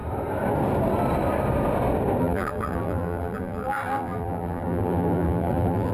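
Roller coaster car rolling slowly along its steel track, a steady rumble that picks up about half a second in, with two sharp clanks a little over a second apart near the middle.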